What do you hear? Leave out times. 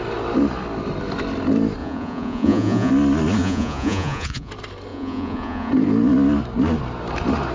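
Yamaha YZ250 two-stroke dirt bike engine revving up and falling off over and over in short throttle bursts.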